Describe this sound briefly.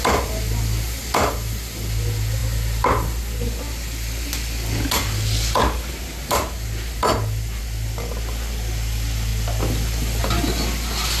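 Cleaver chopping boiled chicken on a thick wooden chopping block.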